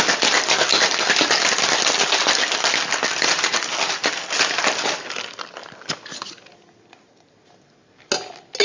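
Ice rattling hard inside a metal cocktail shaker during a vigorous shake, a fast dense clatter that fades out about six seconds in. A couple of sharp knocks come near the end.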